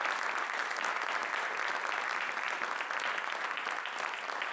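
Audience applauding: many hands clapping at once in a dense, steady mass of claps.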